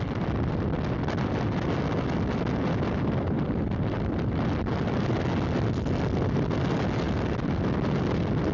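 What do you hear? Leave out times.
Heavy wind buffeting on the microphone of a camera held out on a motorcycle at road speed: a loud, steady, low rush of noise.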